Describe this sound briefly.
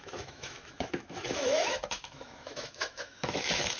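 A rolled diamond-painting canvas being slid out of its cardboard box.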